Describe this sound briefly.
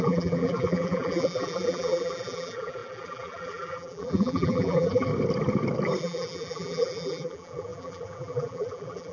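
Scuba diver breathing through a regulator underwater.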